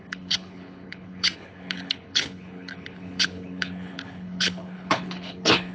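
Steel striker scraped down a ferrocerium rod again and again, a dozen or more short, sharp rasping strikes at uneven intervals, the longest and loudest near the end. These are attempts to spark a paraffin-soaked cotton tinder ball alight. A steady low hum runs underneath.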